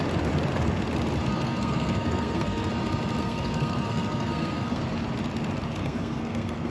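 An N-scale model freight train's cars rolling along the track, making a steady rolling noise with a faint whine that dies away about four and a half seconds in.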